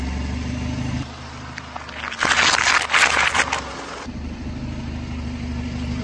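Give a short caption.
Car engine idling low and steady while the tyre rolls slowly over objects on asphalt, with scattered crackles and snaps as dry spaghetti breaks.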